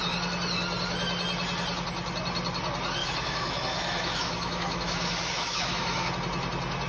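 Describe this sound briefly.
Cylinder-head resurfacing machine running steadily, its large disc cutter skimming the face of a Renault B4D cylinder head: a constant hum under thin high whines that shift in pitch.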